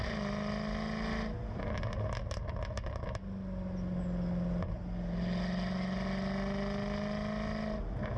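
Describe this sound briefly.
Jaguar F-Type SVR's supercharged 5.0-litre V8 on the move. It is heard first at the quad exhaust tips, with two bursts of crackles and pops.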